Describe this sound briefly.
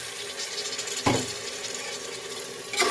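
A little water poured into hot onion-and-spice masala in a pressure cooker hisses and sizzles.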